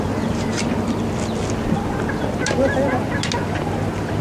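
A few light, sharp taps over a faint background, with two close together about three and a half seconds in.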